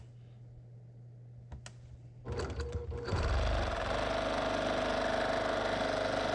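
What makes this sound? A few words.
sewing machine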